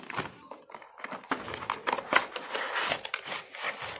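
Cardboard earphone box being opened by hand: quiet rustling and scraping of cardboard and paper, with scattered small clicks and taps.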